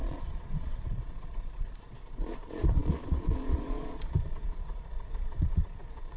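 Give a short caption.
KTM 300 XC-W two-stroke single-cylinder dirt bike riding a rough trail, its engine note rising and falling under heavy wind buffeting and the clatter of the bike over rocks and roots.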